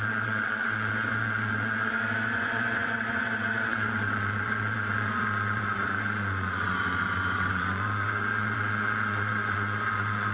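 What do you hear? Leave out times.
DJI Phantom quadcopter's motors and propellers whirring steadily, heard close from on board the drone as it flies.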